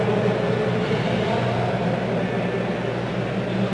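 Steady background noise of a large hall picked up by the stage microphone: a low electrical hum with a faint murmur of distant voices.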